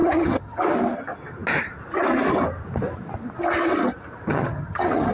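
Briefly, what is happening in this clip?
Water buffalo being milked by hand: milk squirting from the teats into a steel bucket already partly full, one hissing spurt with each squeeze, about eight spurts with short, uneven gaps between.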